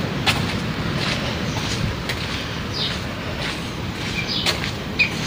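Birds chirping now and then, a few short high calls, over faint outdoor background noise, with occasional soft footsteps on a stone-paved path.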